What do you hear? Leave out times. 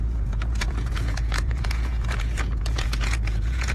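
Origami paper being folded and creased right at the microphone: crinkling and rustling with many small clicks. A steady low hum from the car runs underneath.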